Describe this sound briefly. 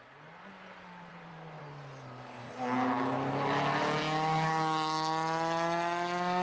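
Renault Clio hillclimb car's four-cylinder engine at full throttle, its pitch climbing steadily.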